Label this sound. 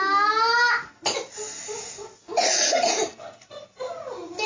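child singing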